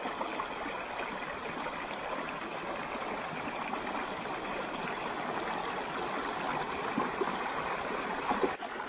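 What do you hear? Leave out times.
Shallow stream running over rocks and stones, a steady rush and trickle of water.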